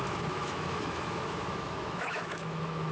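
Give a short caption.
Car engine and tyre noise heard from inside the cabin while driving on a wet, slushy road.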